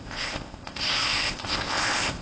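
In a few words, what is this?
trowel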